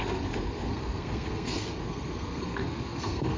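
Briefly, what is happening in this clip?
Mack LEU garbage truck with a McNeilus Atlantic front-loader body and Curotto-Can arm.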